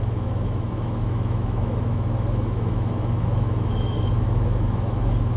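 Steady low hum over a faint background hiss, with a brief faint high tone about four seconds in.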